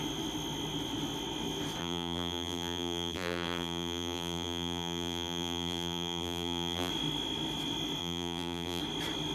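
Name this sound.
car door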